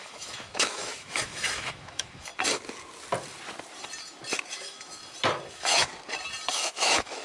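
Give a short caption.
A plastic rake scraping and dragging through dry grass and soil in uneven, scratchy strokes, a few of them much louder than the rest.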